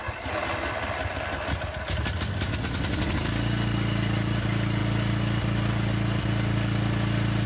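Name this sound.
lawn mower engine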